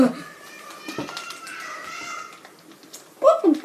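A young person's voice making wordless vocal sounds: a short loud exclamation, then a quieter, high-pitched, wavering whine, then another short loud cry near the end.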